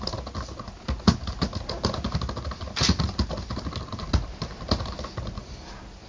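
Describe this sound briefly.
Typing on a laptop keyboard: a quick, uneven run of key clicks.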